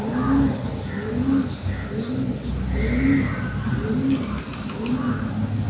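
A bird cooing, a low call repeated about once a second, with fainter higher chirps from other birds.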